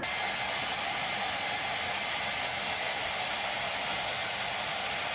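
Handheld hair dryer running steadily, a constant rushing hiss with a faint high whine, starting abruptly just after the beginning.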